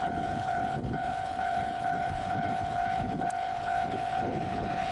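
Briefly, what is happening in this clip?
Level crossing warning bell ringing, one steady pulsing tone, over an electric-locomotive-hauled freight train rolling past with a low rumble and wheels clacking over rail joints.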